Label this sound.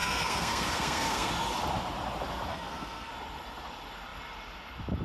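electric train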